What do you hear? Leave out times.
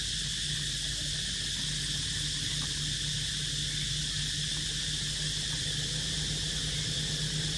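Steady outdoor insect drone.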